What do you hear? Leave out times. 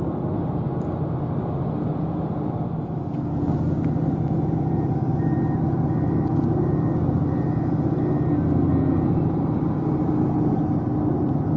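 Engine of a work vehicle running steadily, with faint repeated beeps, typical of harbour work machinery.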